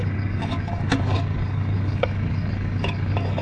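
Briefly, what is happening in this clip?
A serving spoon and plates clinking and tapping now and then as cooked rice is dished out from a steel pot.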